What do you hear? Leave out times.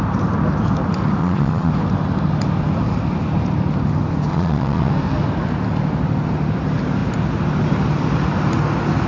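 Steady outdoor rumble like road traffic.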